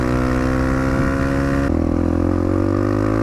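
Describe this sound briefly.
Dirt bike engine pulling under acceleration while riding, its pitch climbing steadily.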